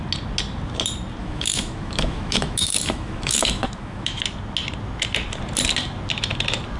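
Hand socket ratchet clicking in repeated short runs as it loosens the camber-adjustment bolts on a Hardrace front upper camber arm.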